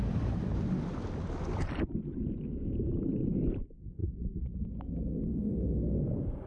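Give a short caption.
Wind buffeting the microphone over rushing water.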